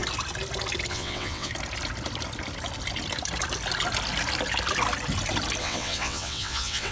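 Tap water running steadily into a large aluminium pot of water while hands rub and squeeze raw meat in it, with small splashes and sloshes throughout.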